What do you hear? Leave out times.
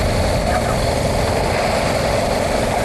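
Low, steady, fluttering rumble of wind on the microphone.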